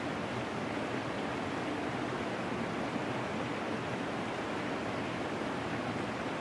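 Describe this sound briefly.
Small waterfall cascading over mossy rocks into a shallow pool: a steady, unchanging rush of falling and splashing water.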